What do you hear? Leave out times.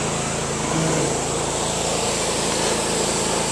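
Small gasoline engine of a pressure washer running steadily.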